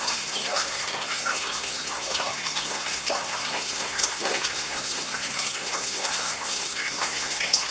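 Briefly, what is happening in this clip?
Decorative rock water fountain: a thin stream of water falling and splashing steadily into a shallow stone pool, with a constant trickle full of small drop ticks.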